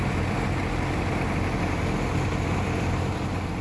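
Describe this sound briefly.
Engine of an off-road vehicle running steadily under way, heard from inside the cab.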